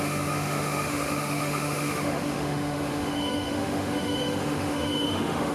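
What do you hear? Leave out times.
A large industrial press in a car factory working: a steady machine hum with held tones and a few short beeps.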